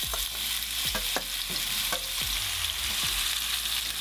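Zucchini cubes, marinated in adjika, paprika, garlic and oil, hitting a large pan of hot sunflower oil and sizzling steadily. Scattered clicks and knocks come as the pieces drop in and a wooden spatula stirs them.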